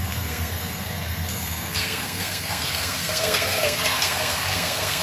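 Handheld shower head spraying a steady stream of water, with a shift in the sound about two seconds in as the spray runs over someone washing their hair.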